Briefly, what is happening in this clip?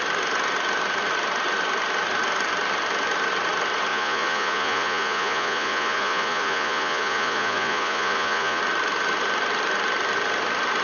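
Steady background noise of an old silent-film transfer: an even hiss with a constant thin high whine, unchanging throughout, with no other sound.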